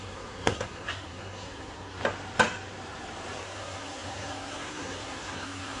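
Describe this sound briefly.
A few sharp clicks and a clunk from the hood latch as the hood is released and raised.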